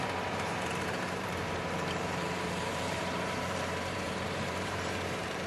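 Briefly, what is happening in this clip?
Daedong tractor's diesel engine running steadily under load while driving a PTO rotary tiller whose blades churn through the soil, with a steady mechanical whine over the engine note.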